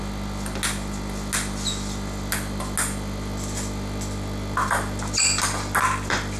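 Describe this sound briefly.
Table tennis ball clicks.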